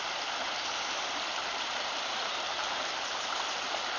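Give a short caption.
Papermill Creek flowing over rocks.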